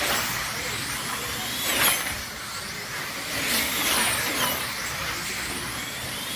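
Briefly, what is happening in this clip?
A pack of electric slot cars racing on a multi-lane track, their small motors whining high and changing pitch. The sound surges several times as the pack sweeps past.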